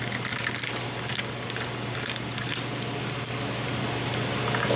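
Hand screwdriver backing screws out of a battery chainsaw's plastic housing: scattered small clicks and scrapes over a steady low hum.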